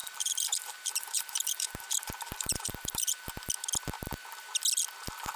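Hard plastic case of a printer's 24 V power supply being pried at along its clipped seam: short scratchy scrapes of plastic on plastic and tool, with many sharp clicks from the snap-fit clips.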